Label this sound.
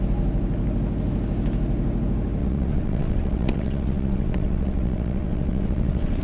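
boat engine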